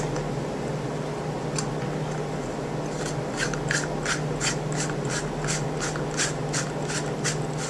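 Faceplate of a push-button spincast fishing reel being screwed back on by hand: a faint run of short scraping strokes, about three a second, as the threads turn.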